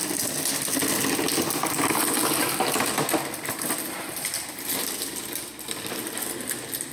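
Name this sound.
machine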